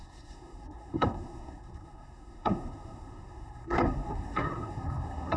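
Sharp metal clunks, five in all and irregularly spaced, as an axle shaft is pushed and turned into a Chrysler 8 3/4 rear axle housing. The axle is not going fully home.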